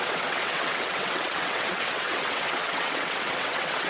Soundscapes > Nature
Small waterfall in Therma, Ikaria, Greece.